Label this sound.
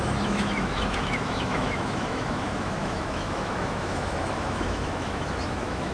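ambience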